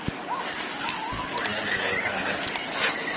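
Radio-controlled monster trucks driving on wet mud, their motors and gear drivetrains running.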